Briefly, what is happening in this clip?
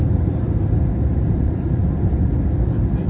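Steady low rumble of engine and airflow noise heard inside an airliner cabin as the plane descends to land.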